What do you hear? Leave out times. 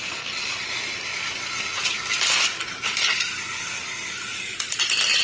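Small geared mechanism running with a steady whirring rattle that slowly grows louder.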